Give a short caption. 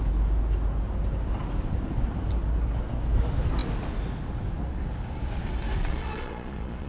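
City street ambience: passing traffic.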